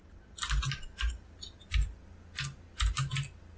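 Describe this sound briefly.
Typing on a computer keyboard: irregular key clicks in short runs.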